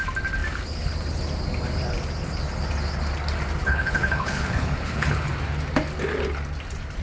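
Tap water running into a plastic basin and splashing as it is scooped with a plastic dipper and poured over a wet-sanded car hood to rinse it. A bird gives two short, rapid chirping trills, at the start and about four seconds in, over a steady high insect buzz, and there is a sharp knock about six seconds in.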